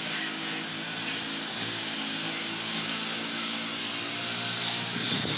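Steady electric-motor hum with an even hiss, from an electric reach truck's motor running, with a light knock about five seconds in.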